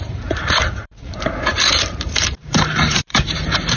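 A blade carving and shaving wood off a throwing club: a run of short, faint scraping strokes with brief pauses between them.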